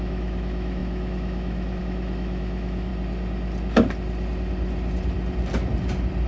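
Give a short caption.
Refuse truck's diesel engine running steadily to power the hydraulics while the load is pushed out of the raised body, with scattered knocks and cracks from the junk shifting and breaking.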